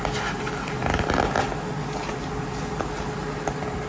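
A page of a paperback sticker book being turned: a short burst of paper rustling and flapping, starting about a second in and loudest about one and a half seconds in.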